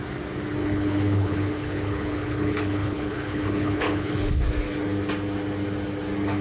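Logik front-loading washing machine's drum motor running in the load-distributing stage before spin, a steady hum with a few light clicks from the load in the drum. One heavy thump comes about four and a half seconds in, and the motor stops near the end.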